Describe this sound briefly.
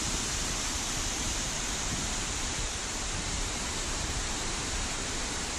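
Waterfall cascading down rock ledges: a steady rush of falling water.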